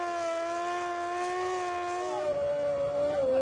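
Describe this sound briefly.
Formula One car's engine held at steady high revs under load against a rugby scrum machine.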